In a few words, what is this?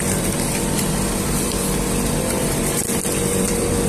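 ticket printer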